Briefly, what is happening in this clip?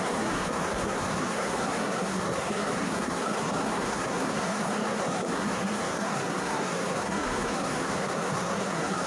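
Steady rushing of flowing river water, an even wash of noise that doesn't change.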